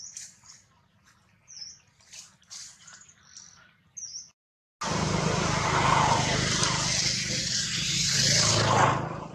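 Small birds chirping in short, high calls, several times. After a brief dropout, a loud, even rushing noise starts about halfway through, runs for about four seconds and then fades away.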